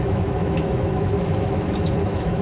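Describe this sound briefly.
Hot oil sizzling steadily around marinated, egg-coated boneless chicken cubes deep-frying in a pan, with a constant scatter of small crackles and pops.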